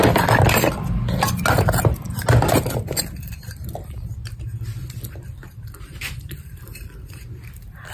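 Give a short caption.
Hard pieces of baked clay clattering and scraping in a plastic tub as a hand rummages through them.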